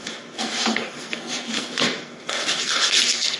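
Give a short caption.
Paper template rustling and crinkling as it is handled and smoothed by hand.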